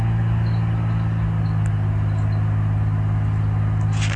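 Steady low engine drone of farm machinery, a tractor or rice transplanter working the paddies at rice-planting time, with a few light clicks near the end.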